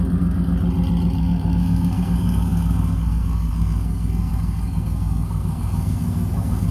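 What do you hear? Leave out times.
Cold start of a GM pickup's LS V8 with a BTR Stage 2 truck cam, AFM/DOD delete, long-tube headers and a catless Carven R muffler.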